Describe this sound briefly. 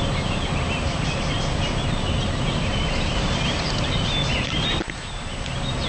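Common pheasant chicks peeping: many short, high chirps in a continuous scatter, over steady low background noise.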